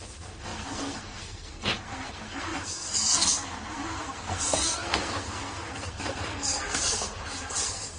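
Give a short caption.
Radio-controlled scale crawler climbing a ramp of wooden sticks: a quiet electric motor and gear whine.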